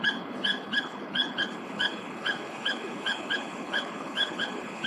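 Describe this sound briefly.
Crested goshawk calling.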